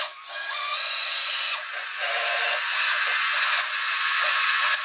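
Bridgeport Torq-Cut 22 CNC mill driving its chamfer mill down toward the lathe tool, a steady hissing whir of the machine's axis drives starting a moment in.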